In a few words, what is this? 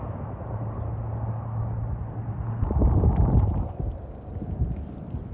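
golf club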